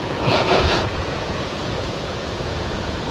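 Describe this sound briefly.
Steady wind buffeting the microphone outdoors.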